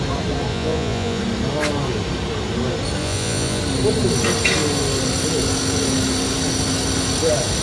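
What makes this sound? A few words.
insects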